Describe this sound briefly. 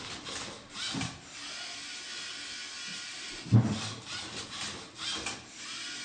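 LEGO Mindstorms EV3 motors of a MindCub3r Rubik's Cube robot whirring as it scans the cube, turning the turntable and moving the sensor arm.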